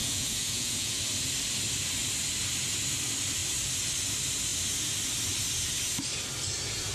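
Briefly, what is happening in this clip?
Handheld plasma cutter hissing steadily as it cuts a round hole free-hand through steel plate, with a steady low hum underneath.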